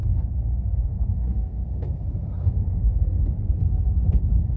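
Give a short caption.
Rear-wheel-drive Dodge driving on a snow-covered road, heard from inside the cabin: a steady low rumble of engine and tyres, with a few faint clicks.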